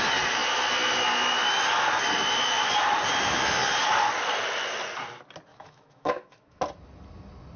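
Makita magnesium circular saw ripping thin shims from a pressure-treated board, running under load with a wavering whine for about five and a half seconds before stopping. Two short knocks follow about a second later.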